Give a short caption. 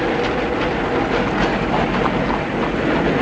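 Train running along the rails.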